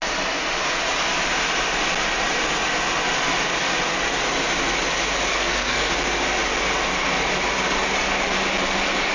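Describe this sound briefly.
Steady rushing road and wind noise heard from inside a moving car.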